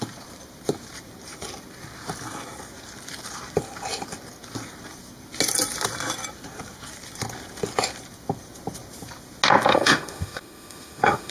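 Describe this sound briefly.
A metal spoon stirring dry flour and oats in a ceramic mixing bowl, scraping and clinking against the bowl in irregular strokes. A few separate sharp knocks come before the stirring starts.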